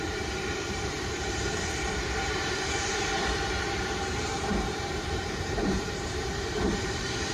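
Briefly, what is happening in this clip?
Distant steam locomotive approaching: a steady rumble.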